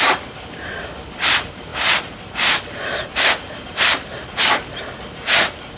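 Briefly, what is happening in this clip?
Short puffs of breath blown through a straw to push wet acrylic paint across a canvas.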